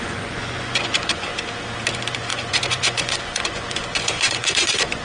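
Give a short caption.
Scattered clicks, taps and rustling of plastic taillight and trim parts being handled and fitted on a car's rear door.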